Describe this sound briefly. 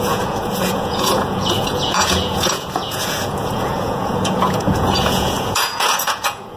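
Metal hand tools clinking, tapping and clicking irregularly against the flywheel and engine casing of a Honda 70 motorcycle while a wrench is worked on the flywheel's centre nut.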